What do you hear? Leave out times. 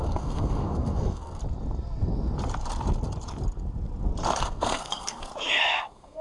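A mountain bike ridden with a helmet camera: wind buffets the camera microphone and the tyres roll over a wooden ramp and a dirt track.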